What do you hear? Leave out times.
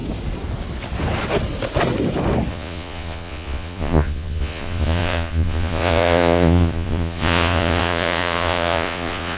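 Wind buffeting the action-camera microphone throughout.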